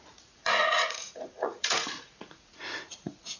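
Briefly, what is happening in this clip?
Screw removal and a small metal plate being worked loose on a Kenwood KX-54 cassette deck: light metallic clicks and scrapes from the screwdriver and screws.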